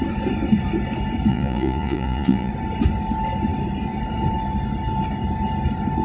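Airliner cabin noise as the plane climbs after take-off: a steady low rumble of the jet engines and rushing air, with a steady high whine over it.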